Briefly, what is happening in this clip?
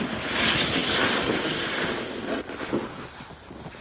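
Red plastic sled dragged over snow: the hull scraping and hissing across the surface.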